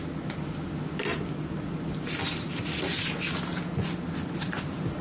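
Paper challenge card being slid out of a clear plastic envelope by hand, with rustling of plastic and paper and a few light clicks. There is one sharp click about a second in.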